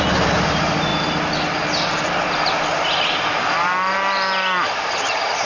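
A cow moos once, a single call of about a second, around three and a half seconds in.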